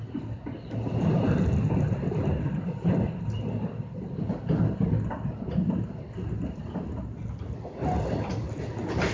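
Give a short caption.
Korail Line 1 resistance-controlled electric train running on the rails, a rumble with scattered wheel clicks.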